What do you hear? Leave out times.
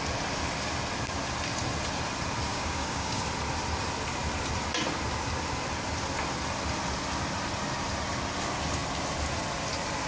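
Mutton karahi and sliced onions sizzling as they fry in oil on a gas stove.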